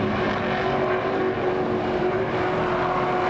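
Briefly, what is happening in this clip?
Engines of a field of race trucks running laps together, a steady loud din that swells as trucks pass.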